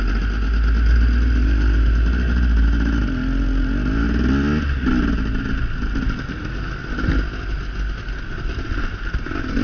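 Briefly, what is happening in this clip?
KTM enduro motorcycle engine running on a rough dirt trail, its revs rising and falling again and again as the throttle is worked.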